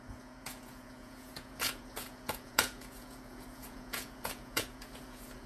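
Tarot cards being shuffled and handled by hand: a series of irregular, sharp card slaps and flicks, about a dozen over several seconds, over a steady low hum.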